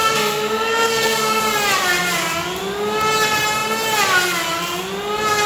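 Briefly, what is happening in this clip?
Electric hand planer whining as it cuts along a Korean red pine slab, its motor pitch dropping each time the blades bite on a pass and rising again as it eases off.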